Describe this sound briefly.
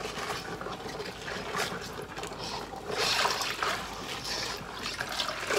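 Water sloshing and dripping as rubber-gloved hands handle halved napa cabbages in a stainless steel pot, with the wet leaves rustling against one another.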